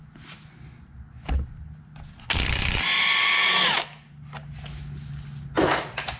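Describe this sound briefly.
Impact wrench hammering the 17 mm flywheel bolt loose on a Suzuki SV650 engine.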